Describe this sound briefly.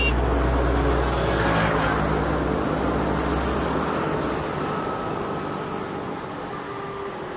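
A motor vehicle engine rumbling close by.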